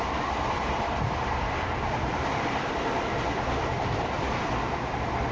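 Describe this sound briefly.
Seibu 6000 series electric train with Hitachi GTO inverter traction, heard from inside the car over its underfloor equipment: steady running noise of wheels on rail with a thin steady whine.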